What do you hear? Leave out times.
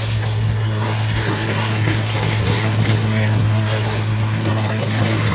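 Lake water lapping against shoreline rocks over a steady low hum, with faint ticking from a spinning reel being cranked.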